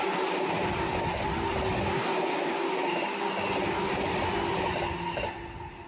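A JR East E231 series 800 subseries electric train passing close by at about 120 km/h, its wheels rushing and clattering on the rails with a steady hum. The noise fades away about five and a half seconds in as the last car goes by.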